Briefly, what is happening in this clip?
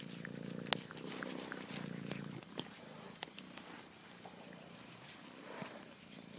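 Steady high-pitched chorus of crickets or other insects, with soft rustling and a few sharp clicks.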